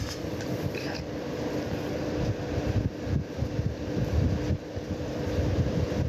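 Steady rushing noise with gusty low rumble and a faint steady hum.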